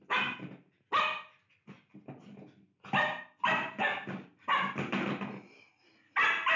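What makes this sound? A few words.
dog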